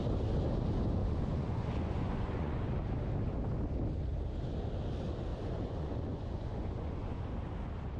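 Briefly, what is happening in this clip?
Heavy surf breaking and washing over shore rocks.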